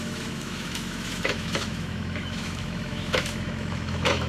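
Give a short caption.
Yanmar ViO35 mini excavator's diesel engine running steadily while its bucket tears out brush, with branches rustling and a scatter of sharp cracks and snaps.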